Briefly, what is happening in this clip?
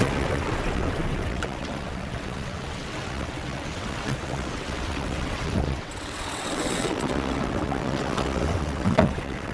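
Wind buffeting the microphone over water rushing past the hull of an Impulse 26 sailboat under sail: a steady, rough noise with an uneven low rumble.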